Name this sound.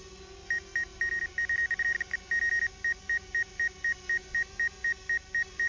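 drone warning beep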